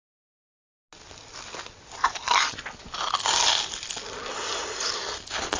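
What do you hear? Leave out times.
Biting into and chewing fried cheese balls: repeated crisp crunches as the fried shell breaks, between stretches of chewing.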